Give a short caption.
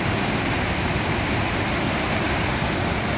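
River in flood rushing through rapids: loud, steady whitewater noise with no break.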